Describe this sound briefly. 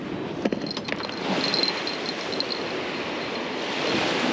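Small surf waves breaking and washing up a sandy beach, a steady rushing that swells and eases, with some wind on the microphone.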